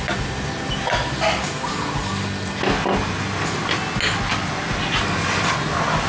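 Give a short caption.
Scattered clinks and knocks of small ceramic bowls and a metal spoon being handled and set down on a plate, over a low steady hum.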